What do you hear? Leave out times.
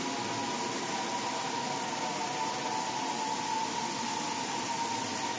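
Parquet floor machinery running steadily: the motors of a dust extractor and a rotary floor machine give a steady high whine with a wavering hum beneath it and a constant hiss.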